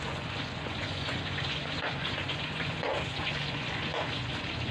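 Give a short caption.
Meat frying in oil in a steel wok: a steady sizzle, with scattered sharp clicks as the pieces are stirred with a spatula.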